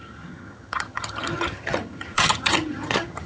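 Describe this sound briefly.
Irregular clicking and clattering of plastic toy train pieces, track and sheds being handled.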